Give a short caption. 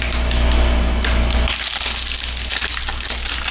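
Plastic piping bag crinkling and rustling in irregular bursts as it is handled and filled with thick batter, with a spoon scraping against a plastic mixing bowl.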